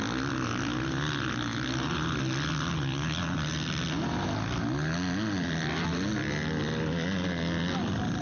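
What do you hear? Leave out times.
Several motocross dirt bike engines revving, their pitch rising and falling again and again as the bikes accelerate and back off.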